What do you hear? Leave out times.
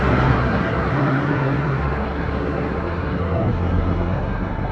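A Boeing 767-300ER's twin turbofan engines running at low thrust as it taxis: a steady jet rumble with a thin, steady high whine.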